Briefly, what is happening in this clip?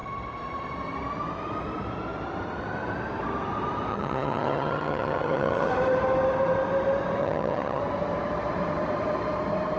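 Madrid Metro line 3 electric train pulling out and accelerating past.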